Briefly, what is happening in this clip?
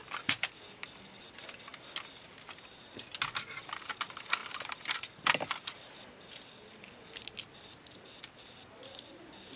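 Hard plastic Lego pieces clicking and clacking as they are handled and fitted together: scattered short sharp clicks.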